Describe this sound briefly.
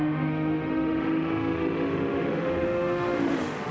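Lamborghini Diablo VT's V12 accelerating hard, its pitch climbing and dropping sharply at each gear change, heard in several cut-together takes from the roadside and from inside the cabin.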